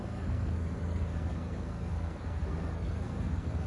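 Small motorboat under way at speed: water rushing and spraying along the hull from the bow wave, over the steady low drone of its 60 hp Suzuki outboard.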